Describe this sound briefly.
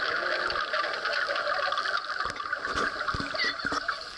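Pink river dolphin sounds recorded underwater: scattered clicks over a steady rushing background.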